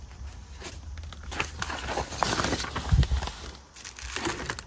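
Old newspaper and magazine pages rustling and crinkling as they are lifted and shuffled by hand, in irregular bursts, busiest in the middle, with a soft low thump a little after two and a half seconds in.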